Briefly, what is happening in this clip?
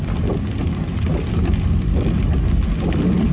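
Heavy rain pattering on a moving car, with many irregular drop hits over a steady low engine and tyre rumble on the wet road.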